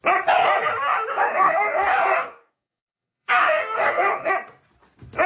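Husky barking and yowling in rapid, pitched yips that rise and fall: a long run of about two seconds, a second run of about a second after a short pause, and one brief call near the end.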